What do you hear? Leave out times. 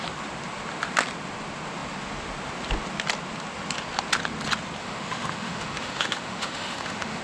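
Plastic parts bag crinkling and small metal cotter pins clicking against each other as gloved hands rummage through them: scattered short, sharp clicks over a steady faint hiss.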